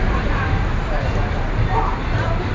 Nanjing W. Rd., Taipei - walking on the Road
walking on the Road, Traffic Sound, Through a variety of different shops, Binaural recordings, Zoom H4n+ Soundman OKM II
Taipei City, Taiwan, 6 February 2014, ~14:00